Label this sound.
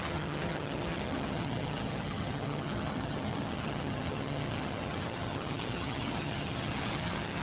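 ocean waves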